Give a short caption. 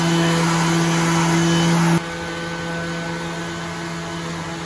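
Electric random orbital sander running steadily on a wooden panel, a constant motor hum.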